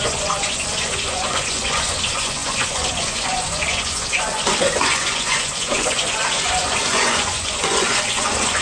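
Coconut-milk sauce simmering in a pan on a gas stove, a steady bubbling hiss, with a sharp knock of a utensil about four and a half seconds in and another near the end.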